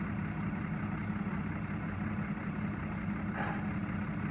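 Heavy diesel engine idling steadily with a low, even hum.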